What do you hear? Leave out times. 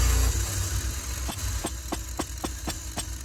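A few light metal clicks as parts are set in a shop press.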